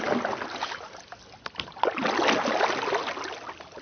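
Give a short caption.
Water splashing and swishing in three surges.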